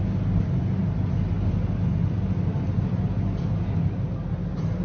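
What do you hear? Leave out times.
Steady low rumble of street noise, like passing traffic.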